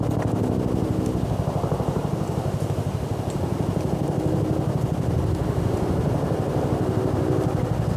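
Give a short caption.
A low engine-like drone with a fast, even pulse runs steadily throughout, rising and falling a little in loudness. A few faint sharp crackles from the small twig fire come through above it.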